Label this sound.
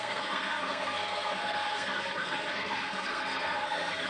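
motor-generator rig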